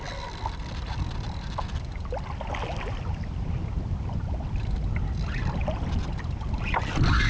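Wind and sea water washing around a kayak, with a few faint clicks. About six and a half seconds in it turns louder, with wind buffeting the microphone and water rushing past the hull.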